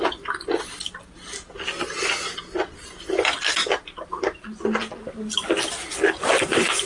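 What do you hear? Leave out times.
A person chewing and biting whole, unsliced abalone.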